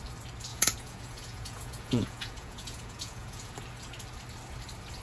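Steel surgical clamps and forceps being handled: one sharp metallic click about a second in, then a few faint light clinks, over a low steady hum.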